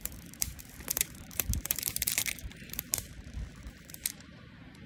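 Thin plastic protective film crinkling and crackling as it is peeled off the back of a phone in a clear case, with scattered sharp clicks and a denser crackle about two seconds in, over a low rumble of hands handling the phone.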